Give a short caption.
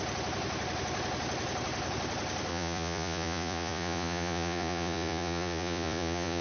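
Band sawmill machinery running steadily with a continuous droning hum and hiss.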